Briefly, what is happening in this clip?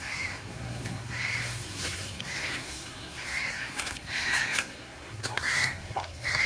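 Crows cawing in the background.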